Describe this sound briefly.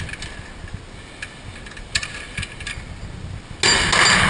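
Metal hand tools clicking and rattling against a catalytic converter manifold held in a bench vise as its O2 sensors are loosened with a long wrench and socket.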